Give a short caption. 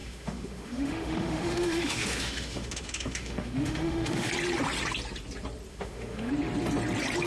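Top-load washing machine agitating a full load of laundry in water.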